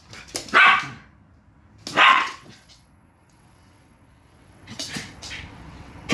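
West Highland white terriers barking: two loud barks, about a second and a half apart, in the first half. Then a few quieter short, sharp sounds near the end.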